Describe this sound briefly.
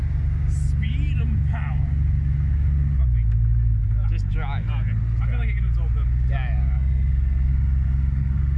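Polaris buggy's engine running steadily under way, heard loud from on board.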